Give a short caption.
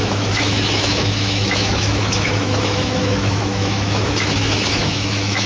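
Automatic lever arch file spine pocket welding machine running: a steady hum and hiss with irregular sharp clicks from its pneumatic actuators and valves.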